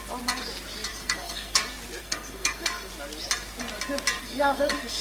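Footsteps of two people walking slowly on asphalt, with the taps of a walking cane: sharp irregular clicks about two or three a second.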